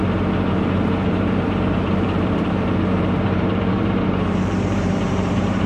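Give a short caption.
Tractor engine running steadily under load, driving a Mech Maxx TSG61 PTO stump grinder through its driveshaft: a steady low drone with a faint whine.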